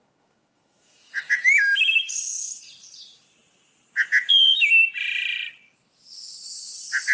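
Wood thrush singing: three flute-like phrases a few seconds apart, each opening with a few clear notes and ending in a higher, fluttering trill.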